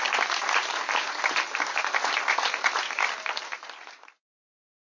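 Audience applauding, many hands clapping. It dies down slightly and is cut off abruptly about four seconds in.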